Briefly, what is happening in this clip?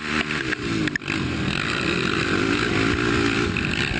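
Race quad's engine at racing revs, heard close up from the rider's helmet; its pitch rises and falls again and again as the throttle opens and closes, with a few brief dips where the throttle is chopped.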